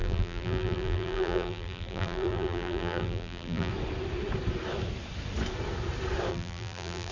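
Mountain bike rolling along a packed-dirt trail: tyre noise and wind rumble on the camera's microphone, with a steady hum that breaks off and comes back several times.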